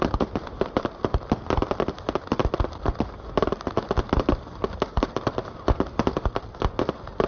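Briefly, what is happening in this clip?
Fireworks: many aerial shells bursting in quick succession, a dense, unbroken barrage of bangs and crackle.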